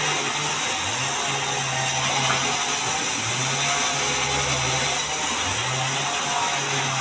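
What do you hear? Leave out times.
Large sawmill band saw running and ripping mahogany boards, a loud, steady hiss of blade through wood. Under it, a low hum repeatedly drops and rises again as the cut loads the saw.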